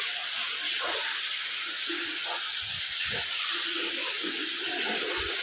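Steady hiss, with a few faint low knocks here and there.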